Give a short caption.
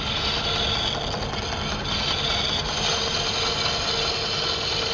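Wood lathe spinning a wooden blank while a hand-held turning chisel cuts into it: a continuous rasping, scraping cut as the wood is turned to a round shape.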